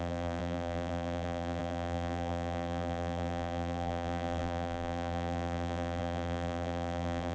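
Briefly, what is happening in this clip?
Steady aircraft engine drone: a low rumble with several constant whining tones that stay unchanged throughout.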